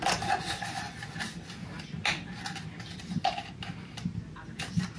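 Plastic vacuum cyclone and filter parts being handled: scattered light clicks and taps, with a few sharper clicks among them.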